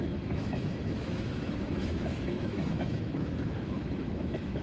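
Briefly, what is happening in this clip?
Tank cars of a freight oil train rolling past: a steady rumble of steel wheels on rail, with frequent clicks as the wheels cross rail joints.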